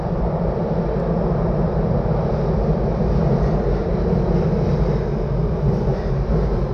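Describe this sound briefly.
Nagoya Municipal Subway 2000 series train pulling into an underground station, its rumble growing louder as it comes out of the tunnel and along the platform.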